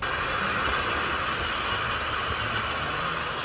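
Steady rushing noise of fast-flowing water, starting abruptly about a quarter second in and holding level throughout.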